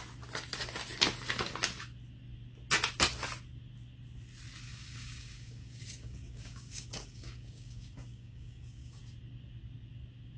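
A paper seed packet being opened and handled: dense crinkling and rustling of paper for about two seconds, a few sharper crackles about three seconds in, then softer rustling and scattered clicks as seeds are tipped out into a hand.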